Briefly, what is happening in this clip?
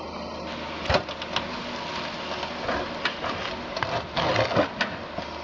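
Doosan DX180 LC excavator's engine running steadily, broken by sharp cracks and knocks from the machine's work.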